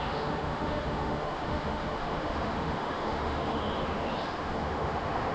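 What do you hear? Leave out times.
Outdoor ambience by a wooded creek.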